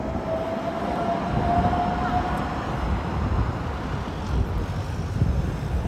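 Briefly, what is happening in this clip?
City road traffic: a steady rumble of cars on the street that grows louder.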